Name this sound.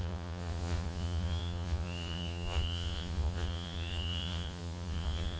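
animal calls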